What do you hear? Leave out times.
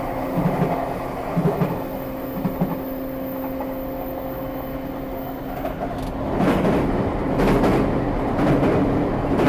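Running sound of an E231 series 1000 commuter train heard at the gangway between cars.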